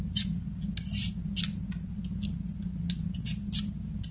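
Green Y-shaped swivel vegetable peeler scraping the skin off a raw potato in a run of about a dozen short, irregularly spaced strokes.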